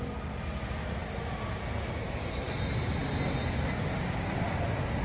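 Jet airliner engines rumbling steadily and growing slightly louder, with a faint high whine coming in about halfway.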